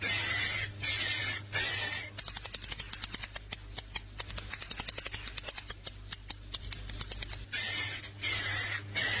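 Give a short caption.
Recorded swiftlet lure call.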